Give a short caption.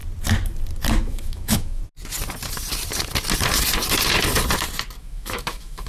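Hands pressing, stretching and squishing thick fluffy slime.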